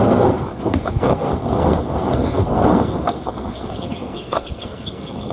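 Steady high-pitched insect drone, with a burst of rustling at the start and scattered soft clicks and rustles after it.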